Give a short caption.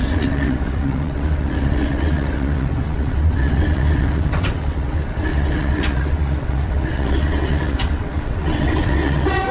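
Class 450 'Thumper' DEMU running from the cab, its 4SRKT diesel engine rumbling steadily and its wheels clicking over rail joints.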